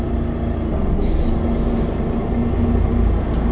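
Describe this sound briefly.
MAN Lion's City 12C city bus running, its diesel engine and Voith automatic gearbox giving a steady low hum.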